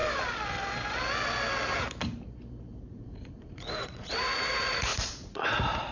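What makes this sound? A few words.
cordless drill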